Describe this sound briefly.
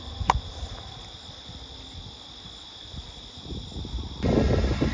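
Dodge Durango's engine running faint and distant.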